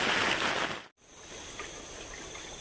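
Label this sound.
rain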